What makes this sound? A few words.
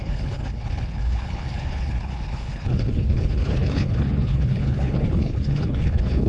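vehicle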